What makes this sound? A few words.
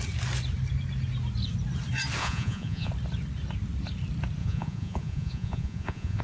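sticks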